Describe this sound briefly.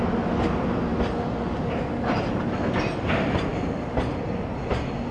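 Freight train of Taki oil tank wagons rolling past close by.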